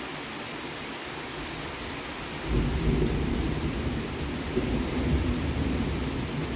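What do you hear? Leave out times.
Steady rain falling during a thunderstorm.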